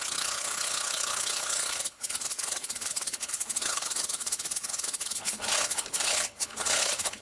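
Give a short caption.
Robot-mounted hand-tufting gun running, a steady rasping buzz as it punches yarn into the backing cloth.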